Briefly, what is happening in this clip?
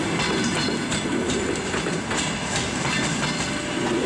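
Russian passenger coaches rolling past at moderate speed, their wheels clattering over rail joints.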